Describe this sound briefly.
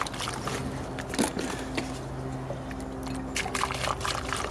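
Lamp oil pouring from a plastic gallon jug through a funnel into a glass oil-lamp font.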